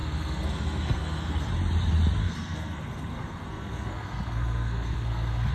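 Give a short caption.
Low, steady engine rumble of a motor vehicle.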